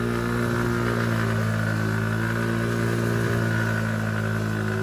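Small motorcycle engine revved up and held at steady high revs, its pitch constant for several seconds, then dropping off right at the end.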